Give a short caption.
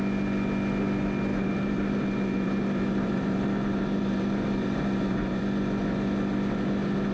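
Outboard motor of a Crestliner 1650 Fish Hawk running at a steady throttle, its engine tone holding one constant pitch.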